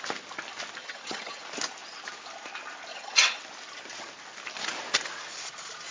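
Rain pattering on surfaces, with many irregular sharp taps and one louder knock about three seconds in.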